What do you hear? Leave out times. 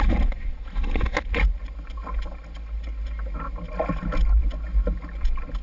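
Water sloshing against a kayak hull with wind rumbling on the microphone and scattered knocks.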